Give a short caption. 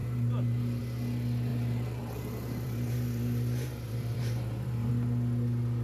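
A steady low mechanical drone, swelling and easing slightly.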